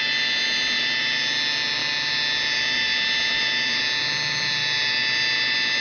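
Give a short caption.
DeWalt electric rotary polisher with a foam pad running steadily on a car's painted panel, a whine made of several tones.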